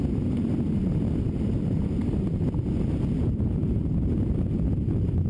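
Strong storm wind buffeting a GoPro microphone: a loud, steady low rumble.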